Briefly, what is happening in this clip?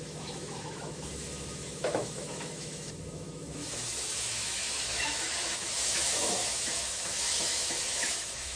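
Vegetables frying in a kadai on a gas stove, a steady sizzle as they are stirred with a spatula.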